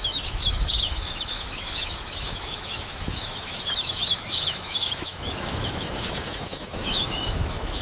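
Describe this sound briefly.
Many small birds chirping and twittering continuously.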